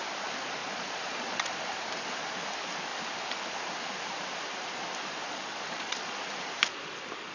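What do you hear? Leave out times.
Low, steady rushing outdoor background noise, sprinkled with scattered light ticks and snaps throughout.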